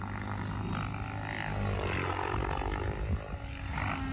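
Radio-controlled Banshee 850 helicopter in flight, its rotor blades and motor whining and whooshing, growing louder about two seconds in and again near the end as it passes closer.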